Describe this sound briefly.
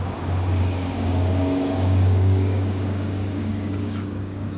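A motor vehicle's engine passing by.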